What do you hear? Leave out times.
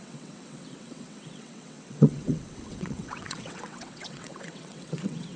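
Knocks on a Bonafide fishing kayak's hull as the paddle and gear are handled.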